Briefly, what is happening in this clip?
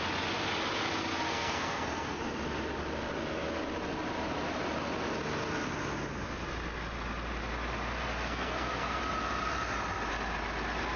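A line of large farm tractors driving past one after another with their diesel engines running.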